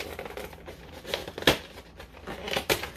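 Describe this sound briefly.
Cardboard and plastic packaging of a Pokémon card collection box being opened and handled.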